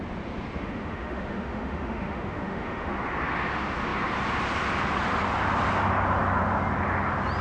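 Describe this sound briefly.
A vehicle passes close by.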